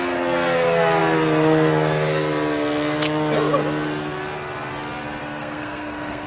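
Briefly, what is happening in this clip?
Radio-control P-40 warbird's Saito 1.00 four-stroke glow engine flying a pass.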